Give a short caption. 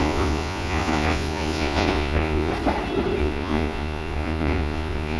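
Inside a moving Argo Cirebon passenger carriage: the steady low rumble of the running train, with irregular clacks and knocks from the wheels on the track.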